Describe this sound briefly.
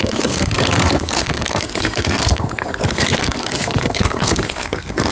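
Irregular crinkling and rustling as gloved hands handle a beehive's foil bubble-wrap insulation and cover, with honeybees buzzing from the open hive.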